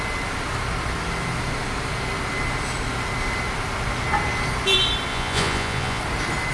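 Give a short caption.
Street traffic: a steady rumble of passing road vehicles.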